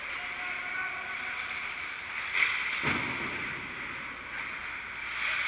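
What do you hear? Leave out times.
Hockey skate blades scraping and carving on rink ice, with a few sharp knocks from sticks and puck scattered through.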